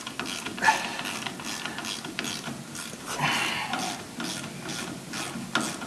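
Ratchet on a 5/16 socket clicking irregularly as a hose clamp is tightened down on a truck's fuel filler hose.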